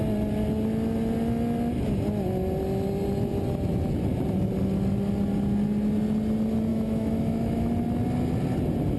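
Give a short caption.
Kawasaki Z750 inline-four engine running under way at steady mid revs.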